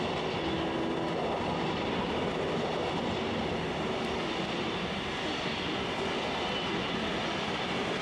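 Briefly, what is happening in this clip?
Container freight train's wagons rolling past at steady speed, with a continuous rumble of wheels on rail.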